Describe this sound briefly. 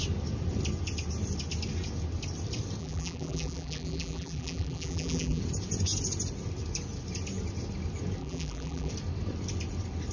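Many hummingbirds around a row of feeders: a steady low hum of wings.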